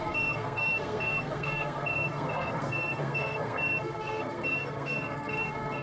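Belloli KUBO 1800 rail tractor moving off with a loaded flatcar, sounding a high warning beep that repeats evenly a little over twice a second over the low hum of its drive.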